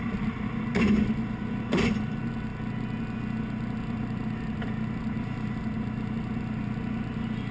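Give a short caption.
Fire engine idling steadily, heard from inside its cab, with a few sharp knocks.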